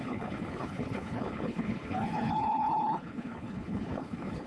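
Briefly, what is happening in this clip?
Steam train running, with rumbling running noise and wind buffeting a microphone held out of a carriage window.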